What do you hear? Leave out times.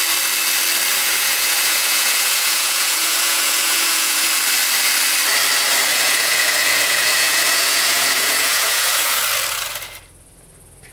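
Small handheld electric chainsaw running and cutting through small logs: a steady high motor whine with the chain rasping through the wood.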